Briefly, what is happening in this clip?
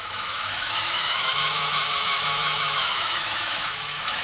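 Small DC gearmotors with yellow plastic gearboxes on a robot car, whirring as they drive its wheels under joystick control.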